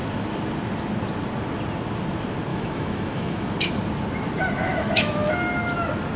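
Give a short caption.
Outdoor ambience.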